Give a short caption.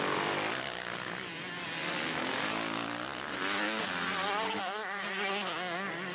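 Motocross dirt bikes racing past, their engines revving up and dropping back over and over as the riders accelerate and shift.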